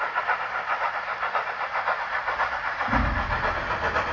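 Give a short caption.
A steam locomotive hauling passenger coaches approaches and grows steadily louder, the noise of its steam and wheels on the rails building as it nears.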